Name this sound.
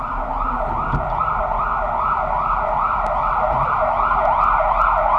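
siren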